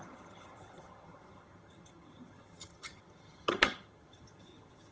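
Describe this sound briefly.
Scissors snipping grey duct tape on foam backer rod.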